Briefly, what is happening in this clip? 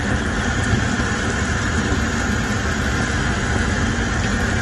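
Pork soup boiling hard in a clay pot: a steady bubbling.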